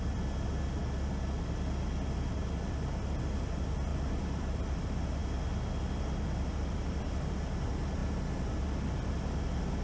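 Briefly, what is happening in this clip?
Helicopter in flight heard from inside the cabin: a loud, steady drone of turbine and rotor with a strong low rumble and faint steady high whines.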